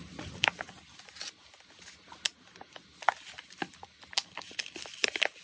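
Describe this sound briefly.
Close-up handling of pet food and packaging.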